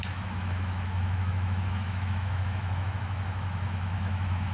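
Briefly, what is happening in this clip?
A steady low mechanical hum.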